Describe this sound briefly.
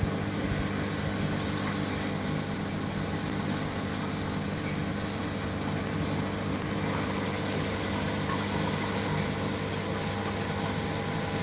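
Aquarium sump pumps humming steadily with water running and trickling in the sump around a biopellet reactor.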